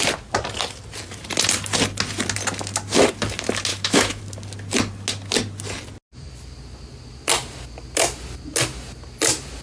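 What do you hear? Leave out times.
Slime being squeezed and stretched by hand, crackling and popping as air pockets burst.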